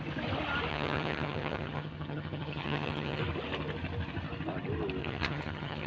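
Water lapping and trickling against a concrete seawall, a steady wash with faint distant voices and a single sharp click about five and a half seconds in.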